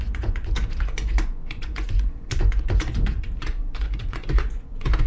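Fast typing on a computer keyboard: a quick, irregular run of key clicks.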